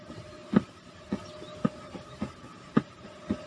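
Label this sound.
clicks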